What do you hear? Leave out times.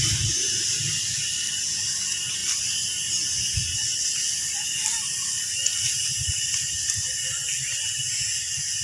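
Outdoor ambience of steady insect chirring, with wind rumbling on the microphone.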